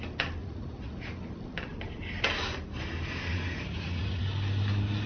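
The forehand grip of a Benjamin Armada air rifle being eased back onto the gun: a few light clicks, then a continuous scraping rub from about two and a half seconds in as the tight-fitting grip rubs along the rifle.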